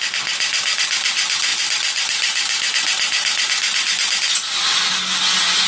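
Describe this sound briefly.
Vintage Japanese tin battery-operated Roto Robot running, its small electric motor and gears whirring under a fast, even mechanical clicking as the body rotates with the guns out.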